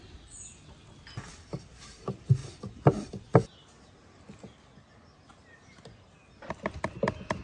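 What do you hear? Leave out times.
Birds chirping in the background.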